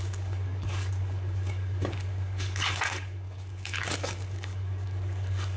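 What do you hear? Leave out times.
Raw beef strips being tipped and pushed from a tray into a glass bowl: scattered wet slaps, scrapes and a few sharper clicks.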